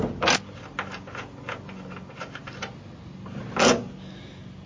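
Socket ratchet clicking briefly as the 9 mm hood-handle nuts are backed off, then light metal ticks from the loosened nuts and handle, and a single louder knock of metal on the steel hood just before four seconds in.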